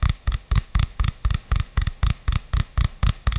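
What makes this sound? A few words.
tapping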